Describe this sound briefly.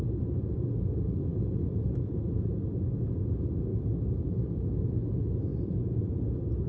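Steady low rumble inside the cabin of an Embraer E190 climbing after takeoff, from its twin GE CF34-10E6 turbofan engines and the airflow over the airframe, heard from a rear window seat, with a faint steady tone above it.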